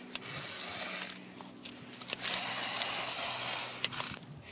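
RC M1A2 Abrams battle tank driving over grass and dirt: its electric drive motors hum steadily while the tracks rattle, in two spells, louder from about halfway through.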